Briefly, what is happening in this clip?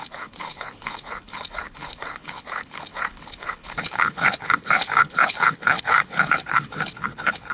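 Stone on stone: a hand-held grinding stone rubbed rapidly back and forth over a flat stone slab (shil-nora), grinding spice seeds with water into a wet paste.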